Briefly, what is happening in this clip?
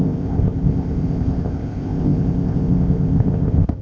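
Honda Valkyrie motorcycle's flat-six engine running steadily while riding in city traffic, a steady low engine hum over road and wind noise.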